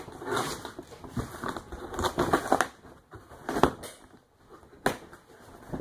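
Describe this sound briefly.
Cardboard box flaps being pried open and handled by hand.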